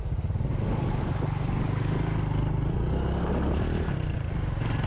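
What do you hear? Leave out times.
Motorcycle engine running under way with three riders aboard, heard from the passenger seat as a steady pulsing rumble.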